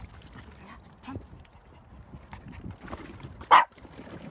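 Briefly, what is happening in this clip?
Pomeranian puppy barking: short, sharp single barks in irregular runs, about twenty in all.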